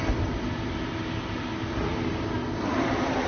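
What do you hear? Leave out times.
CNC hydraulic press brake running: the steady hum of its hydraulic power unit.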